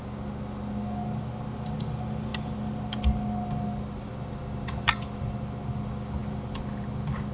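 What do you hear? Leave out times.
Scattered computer mouse and keyboard clicks, about ten short sharp ones spread irregularly, over a steady low hum.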